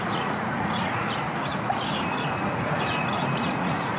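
Steady low background noise with faint, short bird calls scattered throughout.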